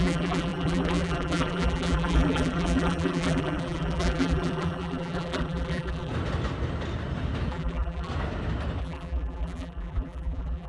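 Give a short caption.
New York City subway M train pulling away, a steady rumble with its wheels clicking over the rail joints.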